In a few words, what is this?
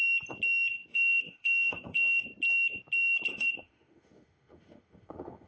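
motorcycle alarm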